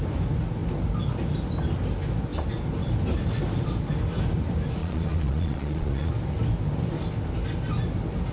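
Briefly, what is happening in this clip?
Moscow Monorail train running along its elevated beam, heard from inside the car: a steady low rumble from its rubber-tyred running gear, with faint scattered clicks and rattles.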